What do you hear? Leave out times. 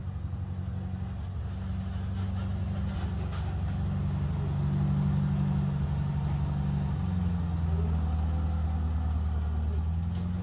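Farmall Cub tractor's small four-cylinder flathead engine starting.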